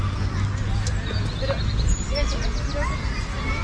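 Park ambience: voices of people nearby but indistinct, small birds chirping, over a steady low rumble.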